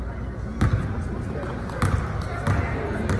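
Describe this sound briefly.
Basketball bounced a few times on a hardwood gym floor, sharp separate bounces ringing in a large hall.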